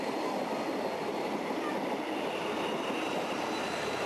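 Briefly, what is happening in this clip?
A Network Rail HST measurement train with class 43 diesel power cars passes at speed.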